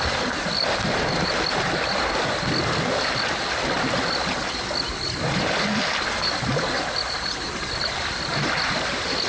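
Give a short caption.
Water sloshing and splashing as African elephant bulls wallow and push against each other in a waterhole, with uneven surges of splashing.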